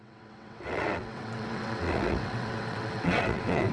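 The print bed of a PowerSpec i3 Plus 3D printer being slid forward by hand along its rods with the motors disabled: a steady rolling rumble that builds over the first second, with two louder bursts near the end.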